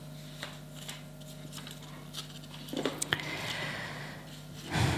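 Book pages being handled and turned close to the microphone: faint paper rustles and small clicks, with louder rustles about two and a half and four and a half seconds in, over a steady low hum.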